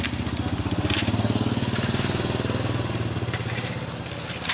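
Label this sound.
bamboo weaving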